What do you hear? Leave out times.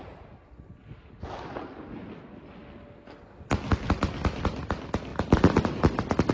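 Kometa P7864 100-shot 1.2-inch firework cake firing.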